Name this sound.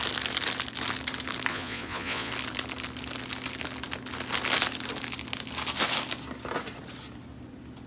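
plastic packaging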